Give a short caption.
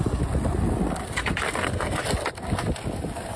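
Skateboard wheels rolling on concrete with a low rumble and scattered clacks.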